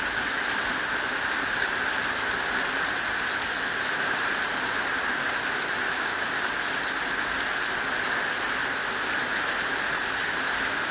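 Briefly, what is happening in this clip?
Heavy monsoon rain pouring steadily.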